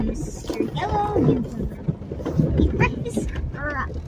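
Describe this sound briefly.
Unclear voices and chatter inside a Jeep Wrangler's cabin, over the low rumble of its engine as it crawls a rocky trail. Frequent short knocks and rattles come from the vehicle's body and suspension working over the rough ground.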